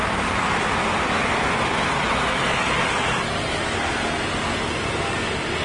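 Boeing 737-800 jet engines (CFM56-7B turbofans) running loud and steady as the airliner rolls out along the runway after landing. The noise drops abruptly about halfway through.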